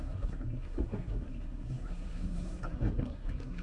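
Boat engine running steadily at idle, a low even hum, with some water noise.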